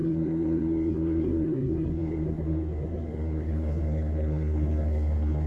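CFM56-7B turbofan engines of a Boeing 737-900 heard from inside the cabin during the climb after takeoff: a steady, loud roar with a low rumble and a droning hum. About halfway through, the hum's pitch shifts.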